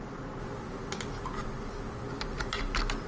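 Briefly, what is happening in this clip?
Computer keyboard keys clicking as a short command is typed.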